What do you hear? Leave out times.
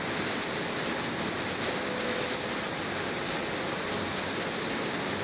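Sand washing plant running: a steady rush of water and sand slurry pouring through the washing and dewatering equipment.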